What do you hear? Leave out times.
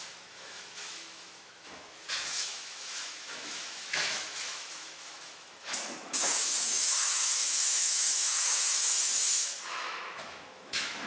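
Airless paint spray gun hissing in several long, steady bursts as the trigger is pulled and released.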